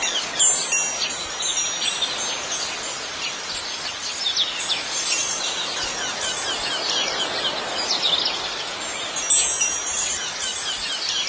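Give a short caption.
Wind chimes tinkling continuously and high-pitched.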